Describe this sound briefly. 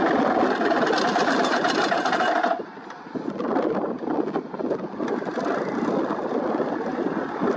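Excavator-mounted vibratory pile hammer and the excavator's engine running as a steel sheet pile is vibrated into the ground.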